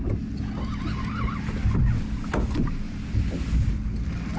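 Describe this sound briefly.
Steady low rumble aboard a small fishing boat at sea.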